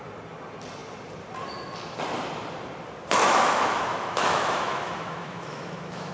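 Badminton rally in a large echoing hall: racquets strike the shuttlecock about six times at irregular intervals, the loudest hit about three and a half seconds in, each followed by a long reverberant tail. A short high squeak comes about one and a half seconds in.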